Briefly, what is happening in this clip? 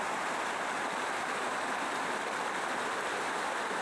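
Small waterfall and shallow forest stream, water cascading and splashing over rocks in a steady rush.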